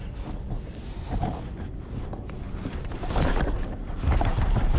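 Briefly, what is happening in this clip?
Low rumble of wind buffeting a body-worn camera's microphone, with scattered knocks and rustles from the angler handling his baitcasting rod and gear in the kayak.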